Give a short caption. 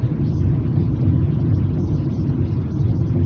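Steady low road and engine rumble inside a moving car's cabin, with no distinct events.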